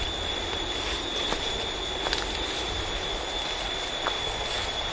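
Steady forest ambience while walking: a constant high-pitched insect drone over a low rumble, with a few faint crackles of footsteps on dry bamboo leaf litter.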